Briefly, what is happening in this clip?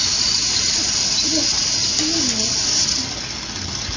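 A battery-powered Thomas the Tank Engine toy train's small motor and gears running with a steady high whirring rattle as it drives itself around a plastic track.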